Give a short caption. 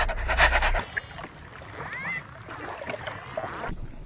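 Cows mooing.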